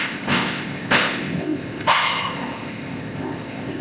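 Four sharp metallic clanks of gym equipment, coming about half a second to a second apart, the last and loudest ringing briefly, over a murmur of voices.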